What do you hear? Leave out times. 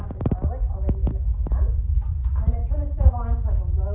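A woman talking.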